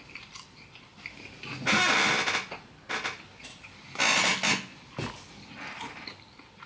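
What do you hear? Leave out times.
A person chewing fried chicken close to the microphone: quiet, wet mouth sounds and small clicks.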